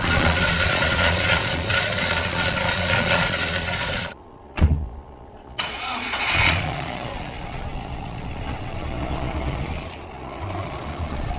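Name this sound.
garage door; car engine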